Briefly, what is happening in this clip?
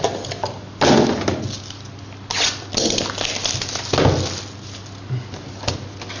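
Foil-wrapped Contenders basketball card packs crinkling as they are pulled out of a cardboard hobby box and stacked, with a few irregular thunks of packs and the box being set down on the table.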